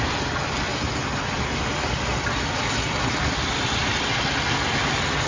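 Pork chops and steak frying with sliced onions in a pan: a steady sizzle.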